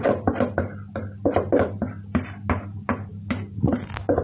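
A metal spoon scraping and knocking against a bowl as runny cake batter is emptied into a baking pan, in short strokes about two or three a second. A steady low hum underneath cuts off suddenly near the end.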